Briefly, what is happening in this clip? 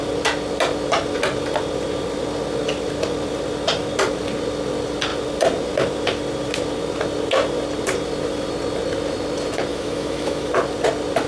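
Glue-and-shaving-foam slime being squeezed and poked by fingers, giving sharp sticky pops and clicks at irregular intervals, over a steady hum.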